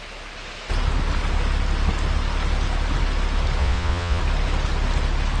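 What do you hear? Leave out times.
Water sloshing and spraying around the wheels of a camouflaged 2021 Ford Bronco prototype wading through a shallow water channel, heard close up from the vehicle's side, over a low rumble.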